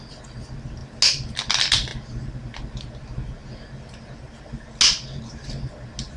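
Snips cutting through the plastic frame of a small computer cooling fan: sharp snaps, several a little over half a second in and one loud snap about four and a half seconds in.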